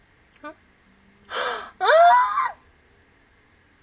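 A woman's sharp gasp followed at once by a short vocal cry with a wavering pitch, a startled reaction; the cry is the louder of the two.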